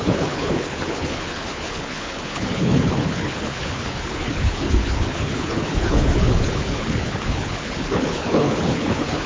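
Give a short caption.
Heavy rain falling steadily in a thunderstorm, with low rolls of thunder that swell and fade several times.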